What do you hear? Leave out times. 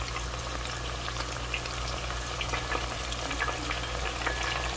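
Lamb chops sizzling in hot oil as they are seared.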